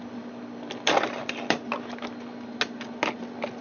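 Plastic inkjet cartridges being handled on a wooden table: a scatter of light clicks and knocks, the loudest about a second in, over a steady low hum.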